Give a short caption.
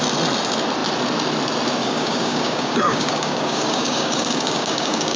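Stick (arc) welding: the electrode's arc crackles and sizzles steadily and unbroken as the rod burns down.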